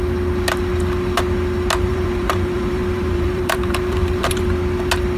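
A string of about eight short, sharp clicks at uneven intervals, over a steady faint electrical hum.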